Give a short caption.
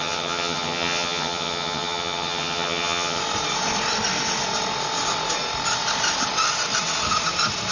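Small electric motors and gears of radio-controlled model construction machines whining as the excavator's arm moves, in steady tones that start and stop.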